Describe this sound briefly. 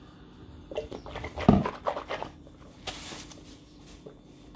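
A person eating: small wet mouth clicks and smacks.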